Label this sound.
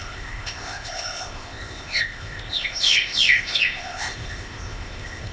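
bird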